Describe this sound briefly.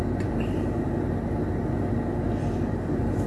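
Steady low hum of a car running at idle, heard inside its cabin.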